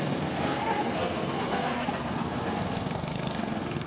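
Small engine of a motorized magic-carpet cart buzzing steadily as it drives past, over the chatter of a crowd.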